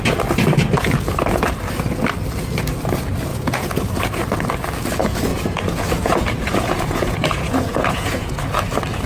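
Small cucumbers being rubbed with salt by hand in a plastic basin, knocking against each other and the bowl's sides in irregular clicks and knocks, busiest in the first couple of seconds.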